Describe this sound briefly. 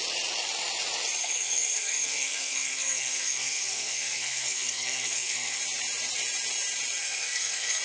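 Angle grinder running at speed, its abrasive disc grinding a steel blank cut from a used disc blade: a steady high whine with a gritty edge.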